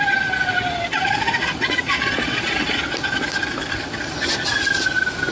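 Radio-controlled car's motor whining faintly as it drives down the road, its pitch rising and falling slowly with the throttle. Two sharp ticks about three seconds in.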